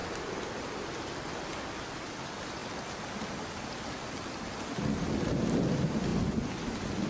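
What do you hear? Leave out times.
Steady heavy rain falling, with low rolls of thunder rumbling in several times.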